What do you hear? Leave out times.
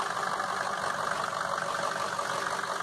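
Ford 6.0L Power Stroke V8 turbo-diesel idling steadily, with an even, rapid diesel clatter.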